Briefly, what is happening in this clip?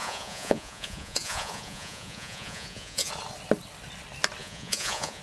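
Metal spatula scraping and knocking around a metal karahi as chicken pieces and tomatoes are stirred and fried, over a steady frying sizzle.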